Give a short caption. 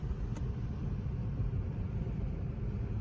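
Steady road and engine rumble inside the cabin of a Kia car driving along a road.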